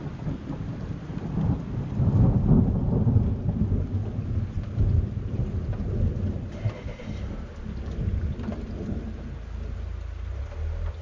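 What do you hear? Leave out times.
Thunder rumbling over steady rain during a thunderstorm.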